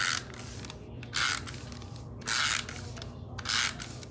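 Four short hissing scrapes of paper about a second apart, paper being rubbed or drawn across a crafting surface or tool.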